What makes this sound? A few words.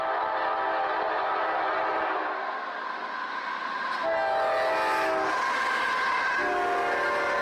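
train horn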